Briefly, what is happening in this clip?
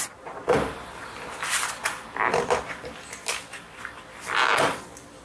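Hand-tool work on an old leather-topped wooden stool seat.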